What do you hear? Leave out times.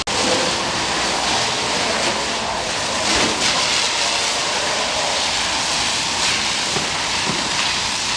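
Fire hose water stream spraying onto a burning truck: a steady rushing hiss of water and fire with water splashing on the wet concrete.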